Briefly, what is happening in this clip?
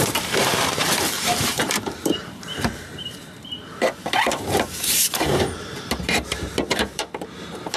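Hands working a gearshift cable up through a grommeted hole in a van floor: rustling, scraping and irregular knocks and clicks of cable and metal being handled.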